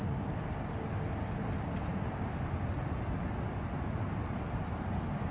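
Steady low outdoor rumble with no distinct events, the kind made by distant traffic or wind on the microphone.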